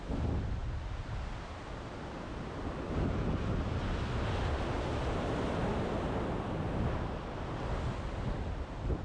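Ocean surf washing against the shore, swelling louder in the middle, with wind buffeting the microphone.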